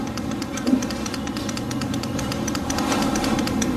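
Students writing on paper worksheets: many small, irregular taps and scratches of pens and pencils over a low, steady room hum.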